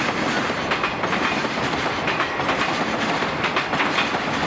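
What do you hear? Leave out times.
Freight train hauled by an EF210 electric locomotive passing close by.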